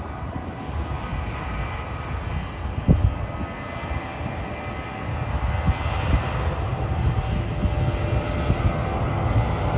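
Boeing 737 jet engines running with a faint whine as the airliner rolls down the runway, the engine noise growing louder about halfway through. A couple of brief knocks sound about a third of the way in.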